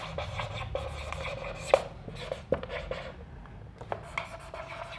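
Marker pen writing on a whiteboard: a run of short scratching strokes, with a couple of sharper taps about two seconds in.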